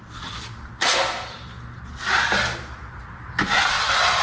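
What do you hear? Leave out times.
Drywall taping knife wiping joint compound over paper tape on a drywall seam: repeated scraping strokes, with sharp clicks in between, over a steady low hum.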